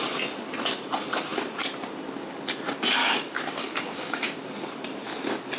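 Close-up chewing and crunching of crispy fried chicken: irregular crisp clicks and crackles, with one louder crunch about three seconds in.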